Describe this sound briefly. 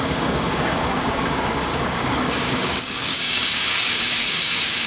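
Indonesian diesel-electric locomotive running at full traction, a heavy rumble with a few slowly falling tones.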